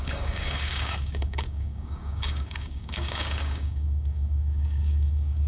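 Steady low hum of an electric trolling motor, with scattered clicks and rustling from handling a baitcasting rod and reel; one sharp click about two and a half seconds in is the loudest sound.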